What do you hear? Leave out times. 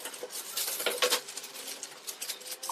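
Clear plastic packaging rustling and crinkling as a wire basket is worked out of its bag: faint, irregular crackles.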